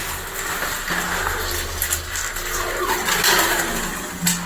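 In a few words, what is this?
footsteps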